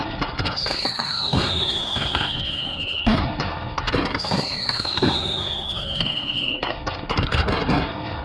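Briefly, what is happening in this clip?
Fireworks display: steady bangs and crackling.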